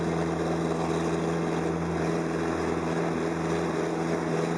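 Engine of a self-propelled fruit harvester running steadily at an even speed as the machine drives along, a constant mechanical drone with no change in pitch.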